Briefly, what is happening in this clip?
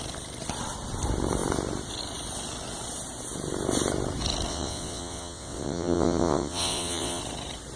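Domestic cat purring close to the microphone.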